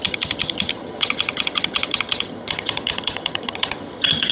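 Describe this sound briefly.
Royal Kludge M75 gasket-mounted mechanical keyboard with factory-lubed speed silver linear switches, foam and silicone dampening, and greased plate-mounted stabilizers, being typed on quickly with a few brief pauses.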